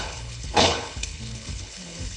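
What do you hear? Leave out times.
Raw shrimp sizzling and frying in a hot pan of olive oil, butter, garlic and bell peppers while being stirred.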